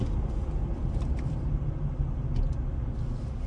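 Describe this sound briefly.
Steady low rumble of engine and tyre road noise heard inside a truck's cabin while driving at highway speed.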